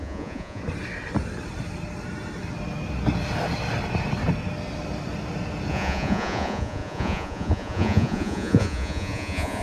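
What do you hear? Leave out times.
Car wash vacuum running, its hose sucking at a car's interior, with occasional knocks as the nozzle moves about.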